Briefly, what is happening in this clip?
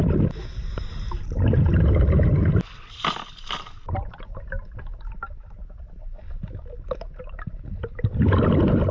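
A scuba diver breathing through a regulator underwater.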